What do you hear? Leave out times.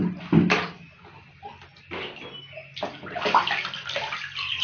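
Water splashing and sloshing in a plastic tub as a baby monkey and a duckling swim and paddle in it.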